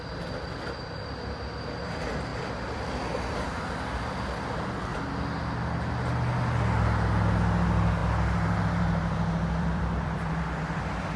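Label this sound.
tram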